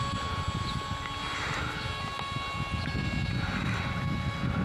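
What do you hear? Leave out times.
Radio-controlled model powered glider's motor and propeller whining steadily in flight, with a low rumble underneath.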